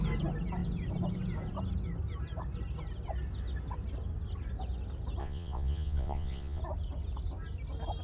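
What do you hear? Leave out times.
A brood of small chicks peeping constantly in quick, high chirps, with a hen clucking among them, over a steady low rumble.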